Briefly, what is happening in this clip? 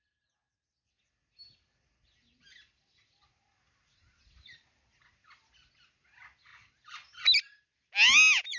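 Female Alexandrine parakeet calling.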